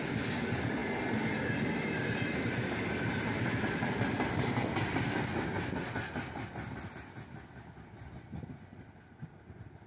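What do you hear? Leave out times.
Freight wagons of a long, heavy freight train rolling past close by: loud, steady wheel-on-rail noise.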